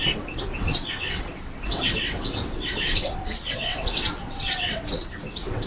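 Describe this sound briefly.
Small birds chirping: a steady stream of short, high chirps, with a few lower rising-and-falling calls now and then.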